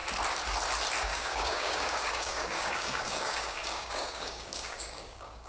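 Audience applauding, a dense patter of many hands clapping that dies away about five seconds in.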